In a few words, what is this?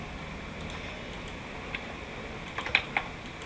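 computer keyboard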